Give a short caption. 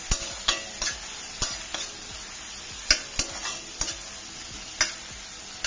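Onion and tomato masala sizzling in mustard oil in a kadai while being stirred, with a steady frying hiss and frequent sharp, irregular scrapes and knocks of the stirring utensil against the pan.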